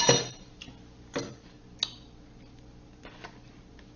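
Cutlery squeaking briefly across a plate at the start, then a few light clicks of utensils against the dishes.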